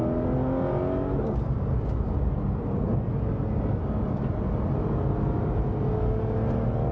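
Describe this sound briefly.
Porsche GT3's naturally aspirated flat-six accelerating hard through the gears, its note climbing and dropping sharply at each upshift.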